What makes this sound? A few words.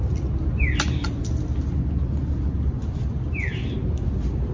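parrot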